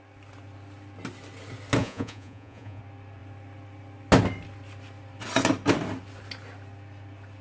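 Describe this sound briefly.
Ceramic slow-cooker crock being lifted out of its metal base and set down on a stainless steel counter.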